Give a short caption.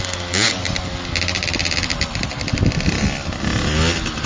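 Motorcycle engine revving up and down over and over as the bike is ridden in wheelies and tight circles.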